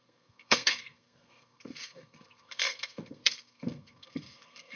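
Sharp clicks and clacks of small hard objects being handled, about seven over four seconds, over a faint steady hum.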